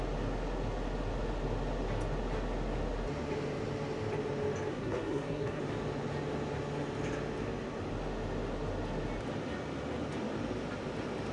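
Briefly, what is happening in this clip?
Inside a tractor cab: the engine runs steadily while the towed steel land roller rumbles over the worked soil.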